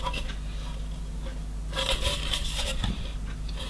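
Handling noise of a 1/35 plastic model tank's lower hull being turned over in the hands: light scraping of styrene against skin and a few soft clicks and taps, over a low steady hum.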